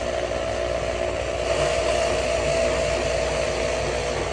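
Electric drill running with a steady whine, turning the engine's oil pump through a priming shaft to pre-oil the engine. The drill is under load as the pump moves oil.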